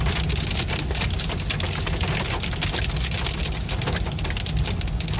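Heavy rain pelting a car, heard from inside the cabin as a dense, steady crackle of drops over a low rumble.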